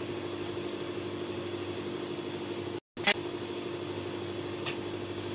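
A steady mechanical hum, as from a fan or running appliance, with a short dropout to silence about halfway through.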